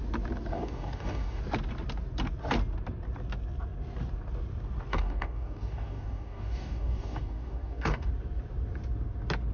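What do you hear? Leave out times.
Interior of an Amtrak Superliner sleeping car on the move: a steady low rumble of the running train, with a few sharp clicks and knocks from the car's fittings.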